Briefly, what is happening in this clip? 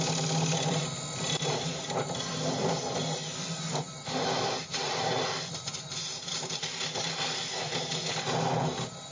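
Turning tool cutting the base of a spalted maple bowl spinning on a RIKON 70-1218VS midi lathe: a steady shaving hiss over the lathe's running.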